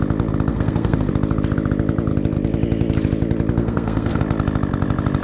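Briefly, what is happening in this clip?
Small engine of a handheld cutting tool running steadily at speed while cutting brush and small branches, with no let-up.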